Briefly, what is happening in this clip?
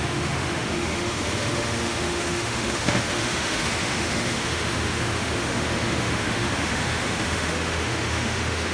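Industrial sewing machinery, automatic FIBC big-bag loop-attaching sewing machines, running steadily with a low motor hum.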